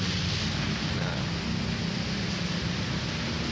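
Steady road traffic noise from passing vehicles: a continuous low rumble with a hiss over it.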